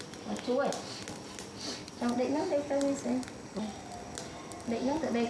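People talking in the background, with scattered sharp crackles and pops from fish grilling over a charcoal fire.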